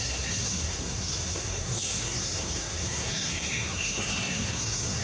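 Outdoor ambience: a steady high hiss with short bird chirps and whistled notes repeating every couple of seconds, over a low background rumble, and a faint tap about two seconds in.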